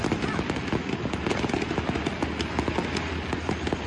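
Aerial fireworks going off in a dense, continuous barrage: rapid bangs of shells bursting, several a second, over a steady low rumble.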